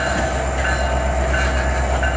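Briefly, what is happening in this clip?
Norfolk Southern diesel-electric freight locomotives pulling away from a start, their engines running under load with a steady deep rumble.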